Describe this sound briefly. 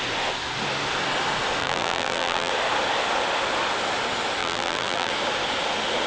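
Steady rush of air from a blower hose played over a duck's feathers, drying the bird and fluffing up matted down feathers until they separate.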